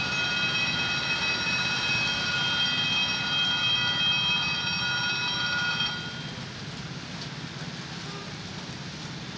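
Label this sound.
crossing bell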